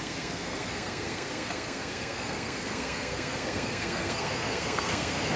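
Steady rush of creek water pouring over a small rocky waterfall, getting a little louder near the end.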